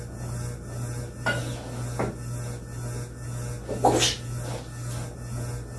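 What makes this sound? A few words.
fan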